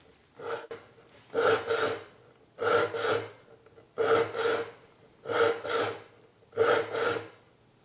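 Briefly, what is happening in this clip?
A file rasping across the teeth of a small rip-tooth dovetail saw, one forward and one back stroke on each tooth.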